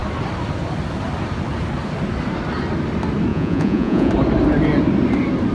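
Steady rushing water from a river-rapids raft ride, with indistinct voices over it.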